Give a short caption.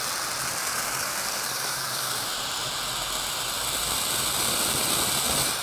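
Butane micro torch flame hissing steadily against a block of blue cheese, the hiss changing in tone a few times as the flame is moved.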